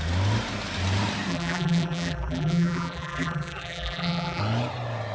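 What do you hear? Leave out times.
Off-road 4x4 engine revving up and easing off again and again, its pitch rising many times in quick succession, as the vehicle strains to push through deep, wind-drifted snow.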